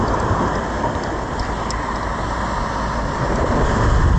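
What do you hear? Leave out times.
Wind buffeting the microphone high in the rigging of a sailing yacht at sea, with the rush of the ocean below, steady throughout, and a faint steady whistle over it. A few small clicks of rope and hardware being handled.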